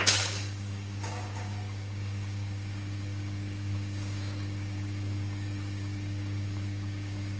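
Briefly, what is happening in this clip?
Steady low electrical hum.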